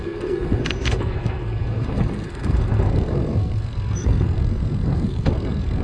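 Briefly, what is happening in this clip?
Wind buffeting the microphone of a handlebar camera on a moving bicycle: a loud, low rumble that rises and falls.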